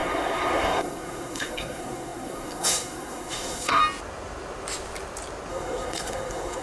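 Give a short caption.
Pot of diced carrots boiling on the hob, stirred with a silicone spatula: a steady bubbling hiss with light taps against the pot.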